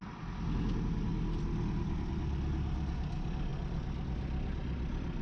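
Ford F-4000 motorhome's engine running steadily as the truck drives, heard from inside the cab. It cuts in abruptly just after the start.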